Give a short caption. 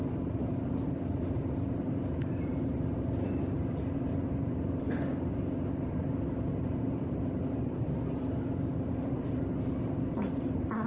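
A steady low hum with a constant droning tone over a low rumble, unchanging throughout.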